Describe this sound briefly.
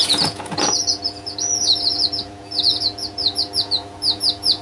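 Baby chicks peeping.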